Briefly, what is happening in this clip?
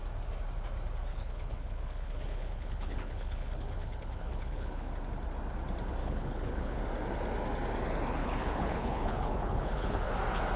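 Steady, high-pitched chorus of insects.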